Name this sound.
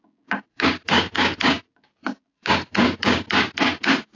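chisel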